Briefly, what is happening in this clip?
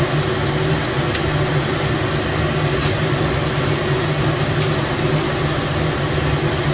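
Steady low mechanical hum that runs unchanged, with a few faint light ticks from a wooden spatula stirring pasta in a frying pan.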